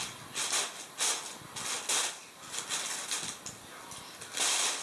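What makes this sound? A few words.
plastic bag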